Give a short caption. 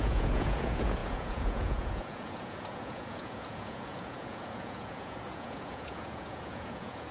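Steady rain falling.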